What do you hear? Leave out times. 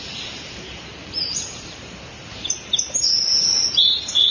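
Rainforest ambience: birds calling and chirping in high, twittering bursts that come and go in clusters, over a steady background hiss.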